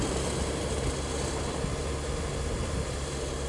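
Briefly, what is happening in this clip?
Motorcycle riding at a steady cruise: a constant low engine drone under a steady rush of wind and road noise.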